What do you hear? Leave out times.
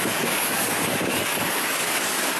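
Steady roar of jet airliner engines at taxi power, mixed with wind noise on the microphone.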